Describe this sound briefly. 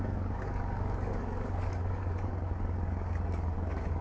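Yamaha XT660Z Ténéré's single-cylinder four-stroke engine running steadily under way on a dirt-road ride.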